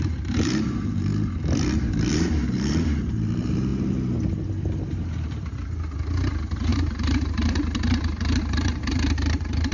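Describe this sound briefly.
Car engine running loudly.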